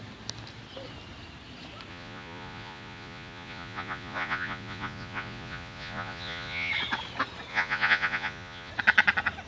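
Domestic ducks quacking in quick runs of short calls. The calls start about three and a half seconds in and are loudest near the end.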